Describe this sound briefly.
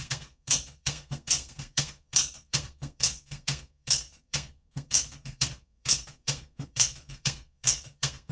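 Smith-Corona Galaxie Deluxe manual portable typewriter being typed at a steady pace.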